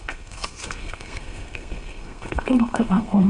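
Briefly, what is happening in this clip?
Paper cut-outs rustling and clicking as they are picked through by hand in a metal tin and a box, in a series of small, irregular handling noises. A woman's voice murmurs briefly a few times.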